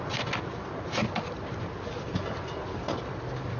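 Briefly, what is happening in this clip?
Kitchen knife slicing peeled eggplant into rounds on a wooden cutting board.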